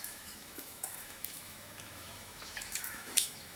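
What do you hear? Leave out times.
A man chewing and biting roti with mutton curry, eaten by hand: wet chewing and mouth clicks.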